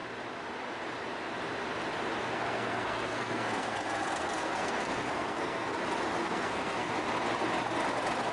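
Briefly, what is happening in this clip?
A pair of Class 37 diesel-electric locomotives, with English Electric V12 engines, passing close.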